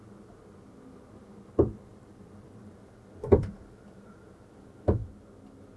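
Electric rear bed slide-out of a Westfalia James Cook campervan extending. Its mechanism knocks four times at even spacing, about one and a half seconds apart, and a faint steady hum sets in near the end.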